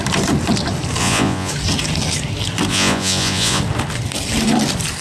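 Masking tape being peeled off a plastic honeycomb grille, giving soft, irregular crackles and little tearing sounds.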